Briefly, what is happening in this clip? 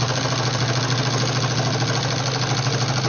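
Industrial sewing machine running at high speed, stitching a name freehand onto fabric with a fast, even needle rhythm over a steady motor hum.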